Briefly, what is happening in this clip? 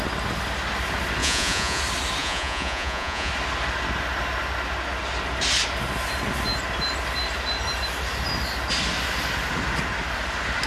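Freight train with several diesel-electric locomotives passing close by: steady engine rumble and rolling wheel noise.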